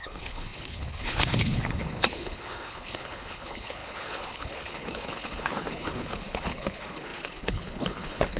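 Canyon Neuron CF9 full-suspension mountain bike rolling down a wet, leaf-covered, stony trail. The tyres hiss and crunch over leaves and rocks, with scattered knocks and rattles from the bike. There is a louder low rumble about one and a half seconds in and a sharp knock just after two seconds.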